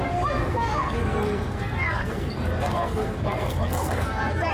Hamburg, Deutschland - Children playing in the park
Grasbrookpark at 12AM. Children playing in a park, with the parents.
Hamburg, Germany, 19 April 2019, 12:00